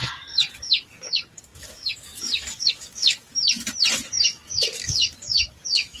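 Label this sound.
chick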